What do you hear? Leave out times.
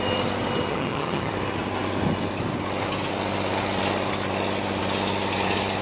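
Rába 245 articulated tractor's six-cylinder diesel engine running steadily under load while pulling a seedbed cultivator.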